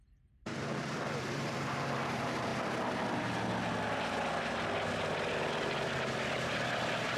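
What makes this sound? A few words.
propeller aircraft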